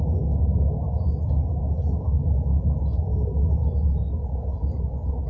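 Steady low rumble of a moving road vehicle's engine and tyres, heard from inside the cabin.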